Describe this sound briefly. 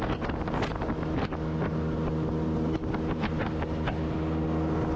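Outboard motor of a homemade polyethylene jetboat running steadily at speed on the water.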